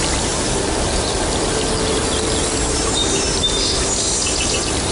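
Steady outdoor background noise with a few faint, high bird chirps a few seconds in.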